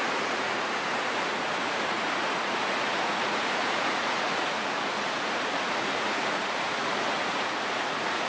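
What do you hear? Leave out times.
Fast mountain stream rushing over rapids.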